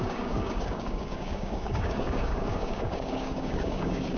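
Wind buffeting the microphone over the low rumble of an ENGWE E26's 4-inch-wide fat tires rolling across grass, with irregular soft thumps from the uneven ground.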